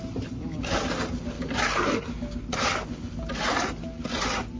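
Steel shovel and hoe scraping through wet, soupy concrete mix on a hard surface: about five scraping strokes, roughly one a second.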